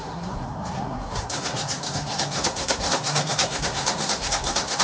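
Hand-operated metal cup flour sifter working wheat and rye flour through its mesh with a quick, even rasping, about six or seven strokes a second, starting about a second in.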